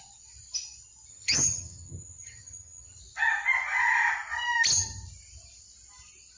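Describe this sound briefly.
Caged lovebirds calling.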